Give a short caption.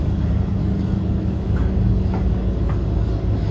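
Scania K230UB bus's diesel engine.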